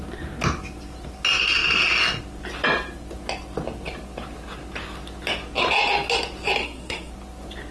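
Kitchen cutlery and dishware: the metal lid of a glass jam jar twisted off, with a longer scraping rasp about 1.5 s in. Then a table knife clinks and scrapes against a ceramic plate, as scattered sharp clicks with another scraping stretch about 5.5 s in.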